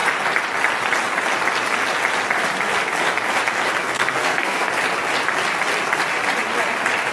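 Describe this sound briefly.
A large hall of delegates applauding at length.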